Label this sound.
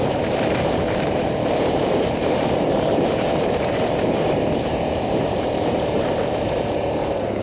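ATV engine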